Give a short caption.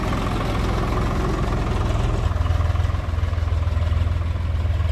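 Swaraj 744 FE tractor's three-cylinder diesel engine running steadily.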